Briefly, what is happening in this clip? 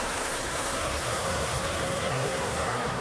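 Kubota 6040 tractor's diesel engine running steadily under load as it pulls a seven-disc plough through dry soil, mixed with the churning of the discs and soil; the engine runs light, without strain.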